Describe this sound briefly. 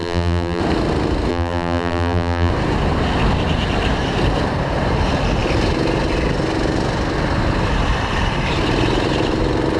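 Go-kart engine heard from on board at speed, running at a steady high note on the straights.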